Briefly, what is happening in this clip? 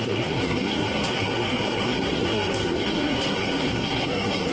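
Close-miked sounds of a person eating rice and sardines by hand: soft wet squishing and scattered small clicks as the fingers press and mix the food on the plate.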